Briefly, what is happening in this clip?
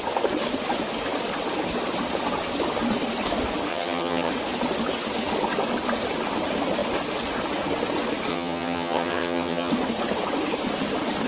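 Shallow rocky stream running over stones, a steady rush and trickle of water.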